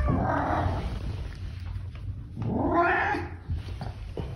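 Deaf white cats meowing: two long, drawn-out calls, one right at the start and a louder one about three seconds in.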